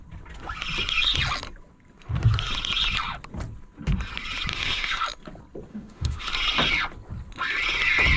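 A spinning reel being cranked in about six short bursts, its gears giving a rising-and-falling whir, with brief pauses between as the angler pumps the rod and reels in a hooked fish. A low rumble of wind and water runs underneath.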